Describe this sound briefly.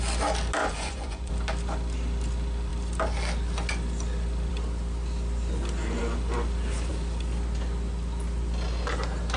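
Irregular clicks, taps and clatter of small tools and model-airplane parts being handled on a wooden workbench while wire landing gear is fitted.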